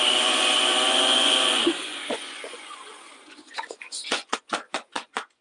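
Blender motor running at speed, grinding pork rinds into crumbs, and cutting off about one and a half seconds in. A run of quick knocks follows later.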